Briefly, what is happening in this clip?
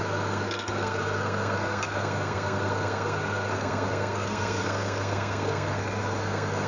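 Hand-held chisel shaving a spinning wooden spindle on an electric lathe: a continuous scraping hiss of wood being cut, over the lathe motor's steady low hum.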